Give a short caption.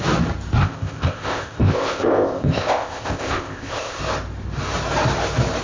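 Hand tool scraping and rubbing over a mortar floor bed as it is spread and levelled, in uneven strokes, with a few sharp knocks of the tool.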